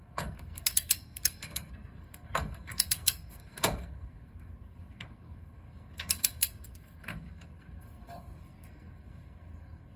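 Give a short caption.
Click-type torque wrench ratcheting on an air bag bracket bolt through a socket and universal joint.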